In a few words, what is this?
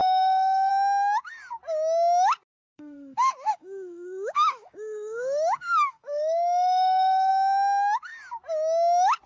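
wild animals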